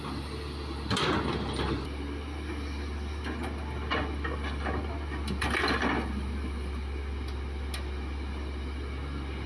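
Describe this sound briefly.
Kobelco hydraulic excavator's engine running steadily, with clattering crashes as loads of soil and rock drop into the dump truck's steel bed.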